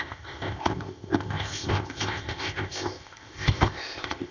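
Clear plastic lid of an ant farm gel habitat being pushed and worked onto its plastic container by hand: faint, irregular clicks, taps and scrapes of plastic on plastic. The lid is not yet seating.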